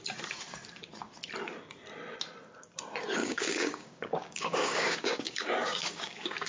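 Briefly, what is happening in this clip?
Close-up eating sounds of spicy ramyeon.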